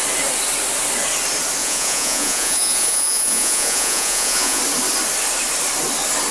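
Hotstarr commercial high-pressure washer's water jet spraying against a tractor's rear tyre and wheel rim: a steady hiss of spray.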